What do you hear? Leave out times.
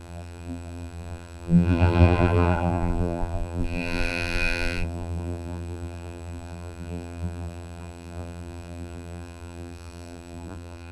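A scuba diver breathing through a regulator underwater.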